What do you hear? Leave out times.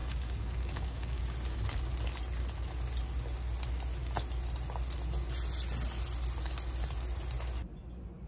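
Battered jeon (tofu, zucchini slices, meat patties and stuffed shiitake mushrooms) frying in oil in frying pans: steady sizzling thick with small crackles and pops.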